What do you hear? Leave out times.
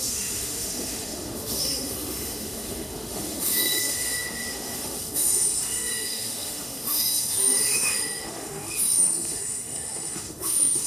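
Intermodal freight cars loaded with containers and trailers rolling past, steel wheels rumbling on the rail, with high-pitched wheel squeal coming and going and scattered clacks.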